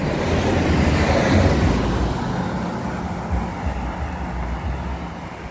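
A car passing on the road: tyre and engine noise that is loudest a second or two in, then slowly fades as the car drives away.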